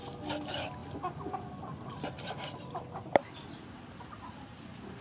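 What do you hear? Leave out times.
Chickens clucking.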